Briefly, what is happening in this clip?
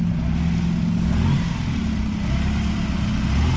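Engines of vintage Bugatti racing cars running and revving as they pull away, the engine pitch rising and falling repeatedly.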